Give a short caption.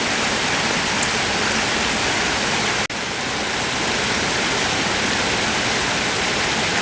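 Small waterfall.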